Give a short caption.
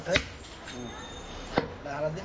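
Large butcher's knife chopping goat meat and bone on a wooden chopping block: several sharp chops.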